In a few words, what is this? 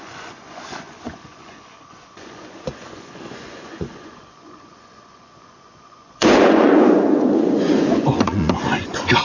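rifle shot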